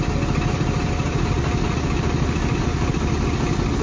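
Tractor's diesel engine running steadily at a low, even speed, a fast chugging pulse.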